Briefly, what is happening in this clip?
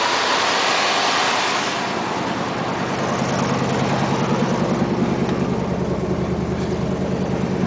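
Chevrolet 350 small-block V8 in a GMC K5 Jimmy running.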